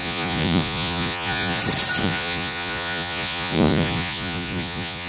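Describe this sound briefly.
Heavy rain falling with a steady hiss, with scattered soft tones from a hanging wind chime of small bells and uneven low rumbles underneath.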